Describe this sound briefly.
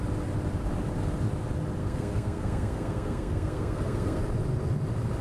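A Honda Pop 110i's single-cylinder engine running at a steady cruise on the move, with a steady engine tone under heavy wind rush on the microphone.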